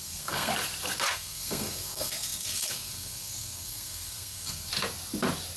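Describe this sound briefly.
Hands fitting a fuel hose and fittings onto a small two-stroke engine of a backpack sprayer: scattered, irregular light clicks, taps and rubbing of hose and plastic parts.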